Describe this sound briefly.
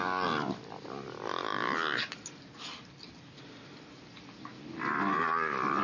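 Two dogs, a Great Dane puppy and a larger dog, growling at each other in play-fighting, in three long drawn-out growls.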